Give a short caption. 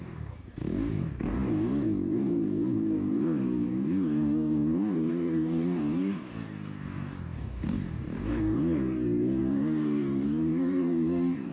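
2021 Kawasaki KX250's four-stroke single-cylinder engine heard from on board as it is ridden hard, revving up and dropping again and again through the gears.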